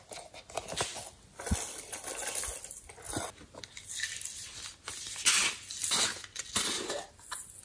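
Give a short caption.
Hands handling and squeezing silicone pop-it toy cases, one of them a zippered pouch, making irregular rustling, clicking and crunchy handling noises in bursts with short quiet gaps.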